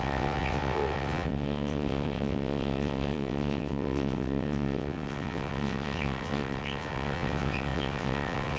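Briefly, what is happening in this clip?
Self-built sugar beet chaser, a converted Agrifac Big Six, unloading sugar beet over its elevator conveyor into a tipping trailer, with steady machinery clatter and engine rumble.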